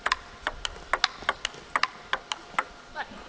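Table tennis rally: the plastic ball clicking off the bats and the table in a quick, irregular run of sharp ticks, two to four a second.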